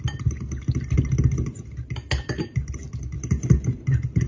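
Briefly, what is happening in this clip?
Metal fork whisking an olive-oil dressing in a porcelain bowl: a quick, continuous run of faint clicks and scrapes of metal against china.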